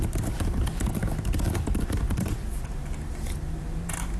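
Typing on a computer keyboard: a quick run of keystrokes for about two and a half seconds, then a couple of single key presses near the end.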